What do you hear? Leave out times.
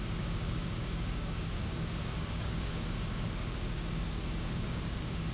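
Helicopter in flight: a steady, loud drone of rotor and turbine engine at constant speed, without change.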